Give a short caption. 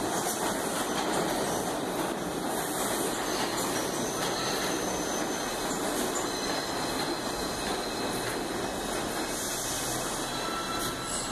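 R142 subway train pulling into an underground station, with a loud, steady rumble of wheels on the rails.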